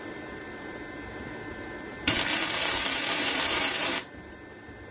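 Stick welding arc on steel: a loud, noisy burst of arc sound lasting about two seconds. It starts a little after two seconds in and cuts off abruptly, over a steady hum.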